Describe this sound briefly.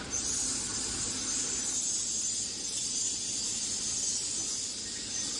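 QTJ4-25D concrete hollow block making machine running.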